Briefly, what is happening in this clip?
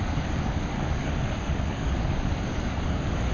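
A shallow, rocky mountain river rushing over stones: a steady, even rush of water with no breaks.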